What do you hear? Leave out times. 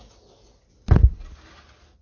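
A pan of tomato sauce simmering with a steady sizzle.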